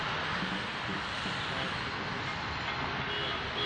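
Steady, loud rush of road traffic with a low rumble, and a faint high tone about three seconds in.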